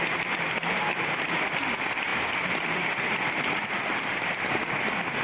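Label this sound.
audience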